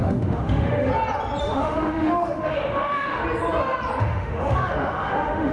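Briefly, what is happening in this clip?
Basketball being dribbled on a hardwood gym floor, bouncing again and again, under the steady talk of spectators, with the echo of a large gym.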